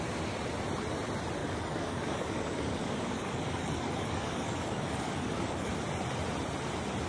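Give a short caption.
Steady rush of a river pouring over small waterfalls and cascades between boulders.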